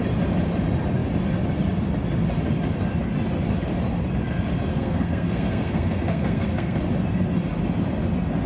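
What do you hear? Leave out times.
Freight train of covered grain hopper cars rolling past close by: a steady rumble of steel wheels on the rails, with repeated clicks as the wheels pass over rail joints.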